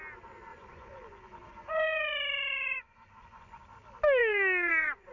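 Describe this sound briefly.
Male Physalaemus cat frogs giving meow-like advertisement calls that sound like crying cats, with two species taking turns.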